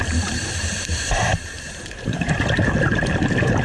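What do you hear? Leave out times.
Scuba diver breathing through a regulator underwater.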